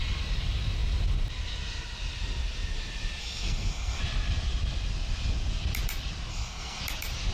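An Airbus A320-216's CFM56 jet engines idle as the airliner taxis past, a steady low rumble with a faint high whine. Two quick pairs of sharp clicks come about six and seven seconds in.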